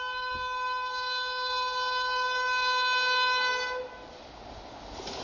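WAP-7 electric locomotive's horn sounding one long steady blast that cuts off about three and a half seconds in, then the rising rumble of the oncoming train, with the horn starting again near the end.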